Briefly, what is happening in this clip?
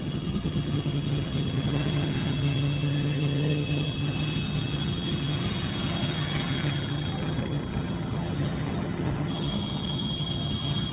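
A procession of motorcycles riding past one after another, their engines making a steady low rumble.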